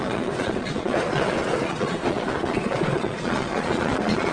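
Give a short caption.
A wheeled sleigh prop on small caster wheels rolling and rattling across a hard floor as it is hauled by a rope and chain harness and pushed from behind. There is a steady clatter with many small irregular clicks.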